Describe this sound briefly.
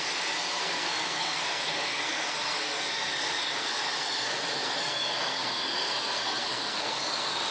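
Airbus A320's jet engines winding down after shutdown at the gate: a loud, high turbine whine that falls slowly and steadily in pitch, over a steady rushing noise.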